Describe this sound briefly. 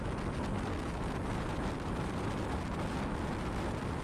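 Steady wind rush on the microphone while a Honda PCX scooter rides along at speed, mixed with the scooter's running engine and tyre noise.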